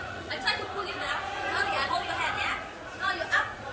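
Indistinct voices chattering in a large indoor hall, over a steady low hum.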